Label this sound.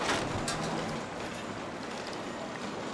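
truck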